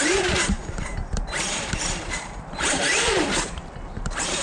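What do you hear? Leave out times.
Electric RC monster truck driven in repeated short bursts of throttle, its motor whining upward in pitch with each burst.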